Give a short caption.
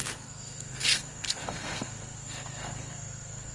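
Steel trowel scraping mortar and knocking on cement blocks while a block wall is laid: an irregular string of short scrapes and taps, a few louder knocks among them. A steady high insect whine runs underneath.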